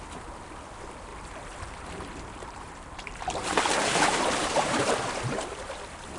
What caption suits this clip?
Baltic sea Tallinn 21.01 3
Recorded Tascam DR44WL at winter morning near baltic sea
Winter, Beach